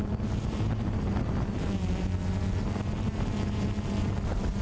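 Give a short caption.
Quadcopter drone's motors and propellers humming steadily, the pitch shifting slightly, with wind rushing over the microphone.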